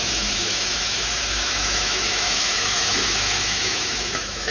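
Boiled masoor dal poured into hot mustard oil with fried garlic in a kadai, sizzling with a steady hiss that eases off near the end.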